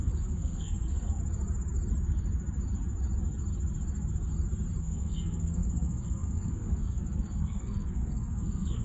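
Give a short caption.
Steady high-pitched insect drone, crickets, over a low rumble.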